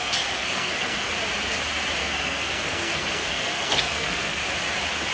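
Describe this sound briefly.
Steady background hiss with three light clicks and knocks, as of power tools being handled.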